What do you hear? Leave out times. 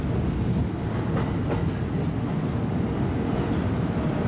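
Kintetsu 2430-series and 2610-series electric train pulling into the station, with steady wheel and rail noise as the cars come alongside.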